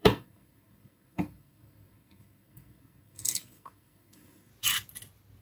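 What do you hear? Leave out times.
Small sharp clicks and taps of steel tweezers and tiny lock pins against a brass lock plug and a wooden pin tray as the lock is gutted pin by pin. Five separate clicks.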